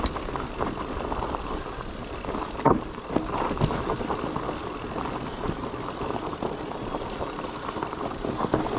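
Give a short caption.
Bicycle ridden over a rough trail: steady tyre and drivetrain noise with frequent rattles and knocks, and some wind on the microphone.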